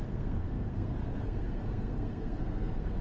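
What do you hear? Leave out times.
Steady low rumble of a car driving on a wet road, heard from inside the cabin.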